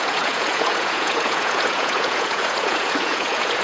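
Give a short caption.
Small stream flowing over stones.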